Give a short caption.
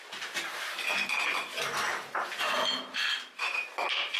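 Metal clinking and clattering: hard metal pieces handled and knocked together.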